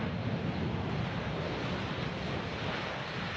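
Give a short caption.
Boeing 747-400 freighter's four jet engines running steadily at takeoff thrust during the takeoff roll.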